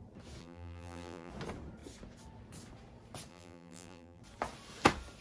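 Bedding being pulled off a bed: soft rustling of a duvet cover and a quilted mattress pad, with a sharp click about four and a half seconds in and a louder one just after.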